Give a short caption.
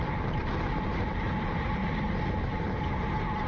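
Steady wind and road noise from riding a road bicycle, with a constant thin high hum over it.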